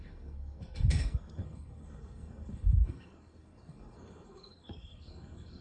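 A few short, high bird chirps over quiet outdoor background, with two low bumps of noise on the phone's microphone about one and three seconds in.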